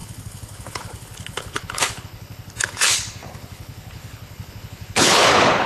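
Metallic clicks and clacks of an AR-15's action being worked by hand after a light primer strike, then a single loud 5.56 NATO rifle shot about four and a half seconds in, ringing out as it fades.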